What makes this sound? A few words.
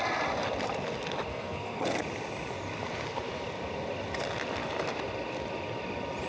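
RC car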